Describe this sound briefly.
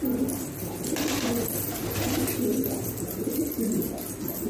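Several domestic pigeons cooing continuously, overlapping low warbling coos, with brief flutters of wings now and then.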